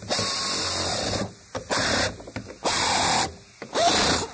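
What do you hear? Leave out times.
Pneumatic air wrench running in repeated runs with a hiss and a whine that drops as each run stops, driving down the bolts of a fuel-tank sending-unit ring one after another.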